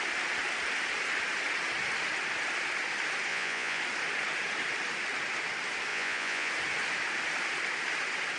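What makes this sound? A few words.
applause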